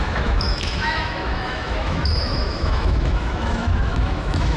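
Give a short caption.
Indoor volleyball play echoing in a large sports hall: sneakers squeaking in short high chirps on the hardwood court, with the thuds of a ball being struck and bouncing on the floor.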